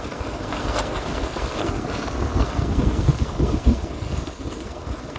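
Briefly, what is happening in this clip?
Wind buffeting the microphone over the low road rumble of a moving car, an uneven rumble that swells and fades.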